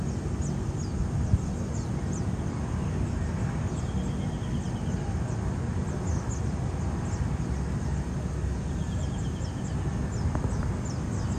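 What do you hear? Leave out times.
Outdoor dawn ambience.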